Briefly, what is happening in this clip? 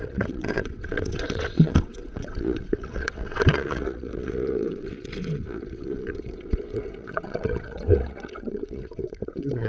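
Muffled underwater noise heard through a camera held below the surface: water moving and gurgling.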